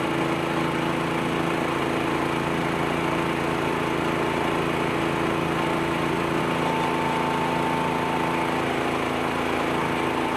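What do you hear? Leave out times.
Steady machine running at constant speed.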